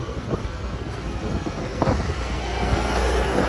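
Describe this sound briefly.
Road traffic and wind buffeting the microphone from a moving vehicle: a steady low rumble of engines and tyres.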